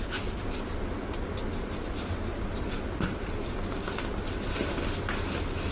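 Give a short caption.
Hands squeezing grey powder into a ball and crumbling it apart.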